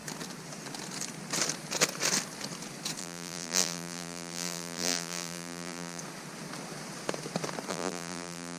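A plastic food packet crinkling in several short bursts as dry mix is poured from it. Near the end, a spoon scrapes and clicks in a titanium cup, stirring the food.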